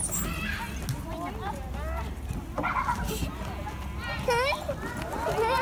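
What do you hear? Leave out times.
Young children's voices at play: scattered chatter and high-pitched squeals.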